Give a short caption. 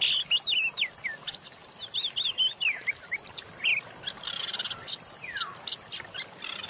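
Several wild birds singing over a steady rush of flowing water.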